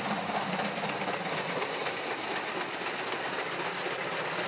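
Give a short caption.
Class 52 2-10-0 steam locomotive 52 1360-8 and its train of passenger coaches passing on the rails.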